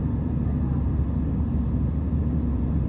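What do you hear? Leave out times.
Airbus A320 cabin noise during the climb after takeoff, heard inside the cabin over the wing: a steady engine rumble and airflow noise.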